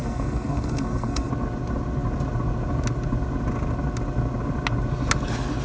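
Outdoor wood boiler's draft fan running: a steady low mechanical hum, with a few faint sharp ticks scattered through.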